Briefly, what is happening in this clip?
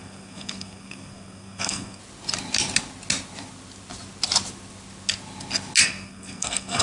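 Plastic Lego and Mega Bloks bricks clicking, snapping and rattling as they are handled and pressed together: irregular small clicks and short scrapes, with a few louder snaps.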